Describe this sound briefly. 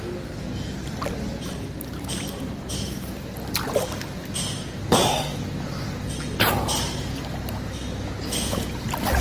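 Pool water sloshing and lapping as a person moves through it, with a few small splashes, over a steady low hum.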